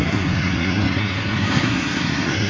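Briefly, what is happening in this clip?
An engine running steadily at an even, unchanging speed: a low constant hum.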